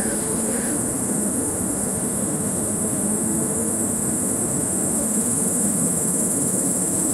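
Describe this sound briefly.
A dense chorus of singing insects: an intense, steady, high-pitched drone that doesn't let up.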